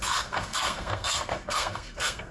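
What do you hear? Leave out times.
Hand tool working on a mini dirt bike.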